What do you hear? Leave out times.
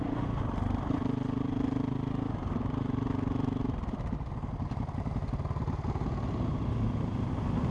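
KTM 450 EXC's single-cylinder four-stroke engine running under way on a trail ride, its pitch stepping up and down with throttle and gear changes.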